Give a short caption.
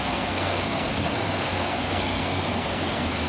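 Steady roar of big whitewater rapids, with a jet boat's engine droning low underneath, its pitch stepping up and down now and then as the boat works in the waves.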